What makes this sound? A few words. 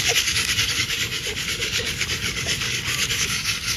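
chicken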